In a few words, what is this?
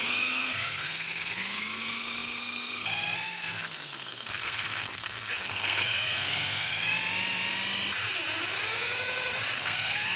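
sanding and drill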